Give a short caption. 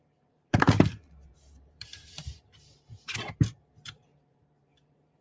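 Paper trimmer cutting cardstock, with the card and tool being handled: several separate short scraping strokes.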